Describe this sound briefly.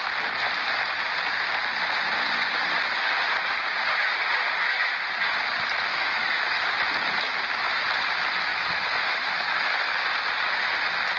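Steady, loud hiss of heavy rain falling, with no change in level throughout.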